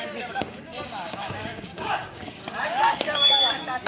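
Players' and spectators' voices calling out during a kabaddi raid, quieter than the commentary, with a brief high steady tone near the end.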